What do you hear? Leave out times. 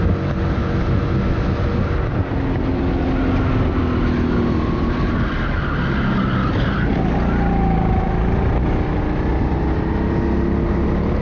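Go-kart engine heard from the driver's seat, running hard, its note rising and falling as the kart speeds up on the straights and slows for the corners.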